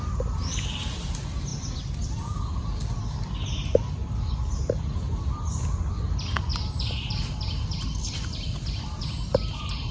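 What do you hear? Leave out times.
Outdoor ambience with a steady low rumble.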